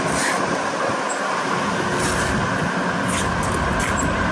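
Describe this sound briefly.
Street traffic ambience: steady noise of vehicles on a town road, with a few brief knocks.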